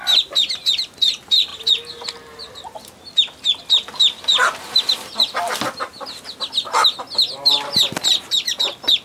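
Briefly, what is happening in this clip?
Young chicks and Muscovy ducklings peeping rapidly and without pause, with a mother hen clucking now and then.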